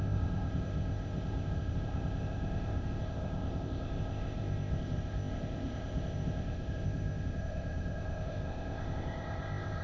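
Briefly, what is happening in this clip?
Helicopter rotor and turbine running steadily in flight, heard from inside the cabin: a loud, fast low beat from the blades under several steady whining tones.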